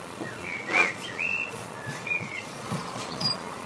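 A handful of short bird chirps, with a soft knock about a second in.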